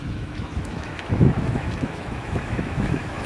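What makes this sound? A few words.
wind noise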